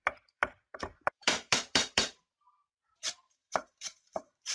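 A large kitchen knife chopping ginger on a thick wooden chopping board: a fast run of sharp strikes, about five a second, then a pause of about a second and a slower handful of strikes near the end.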